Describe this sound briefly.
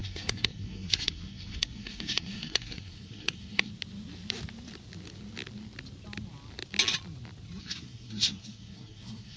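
Ram pickup truck driving on a gravel road, heard from inside the cab: a steady low rumble of engine and tyres, with many scattered clicks and knocks from stones and cab rattles and a few brief hissy patches.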